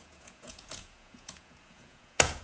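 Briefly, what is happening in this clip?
An Olympus OM-10 35mm film SLR being loaded with film: scattered sharp clicks and handling noises from the camera back, film cartridge and film leader.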